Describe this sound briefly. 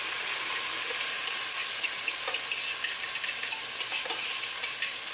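Chicken pieces sizzling in a hot pot as a honey glaze is poured in, with a steady frying hiss. Scattered light clicks come from a whisk scraping the glaze out of the bowl.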